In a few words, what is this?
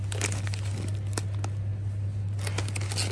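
plastic packet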